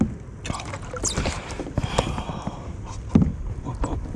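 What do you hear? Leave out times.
Irregular knocks and thumps on a kayak's deck and hull as a large dorado (mahi-mahi) is held down under foot, with water moving against the hull.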